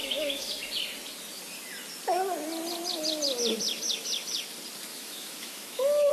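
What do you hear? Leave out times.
Wolves whining.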